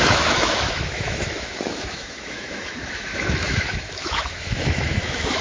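Small sea waves breaking and washing up over a fine-pebble shore. The wash is strongest about half a second in, eases off, then builds again near the end.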